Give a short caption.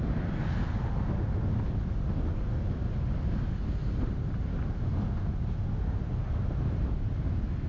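Steady low rumble of wind buffeting the microphone, mixed with the road noise of a car driving.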